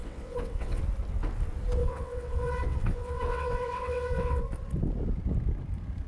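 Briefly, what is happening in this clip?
Electric mountain bike's disc brakes squealing on and off, a steady high howl, as the rider brakes down a steep cobbled lane.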